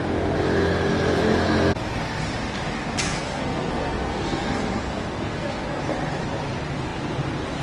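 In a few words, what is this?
traffic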